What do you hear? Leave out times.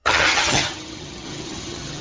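High-velocity pet grooming dryer blowing air through its hose: a steady rushing hiss over a constant hum, swelling louder in several surges.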